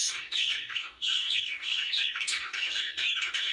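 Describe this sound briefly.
Several budgerigars chattering and warbling without pause, with frequent short, sharp chirps and squawks over the top.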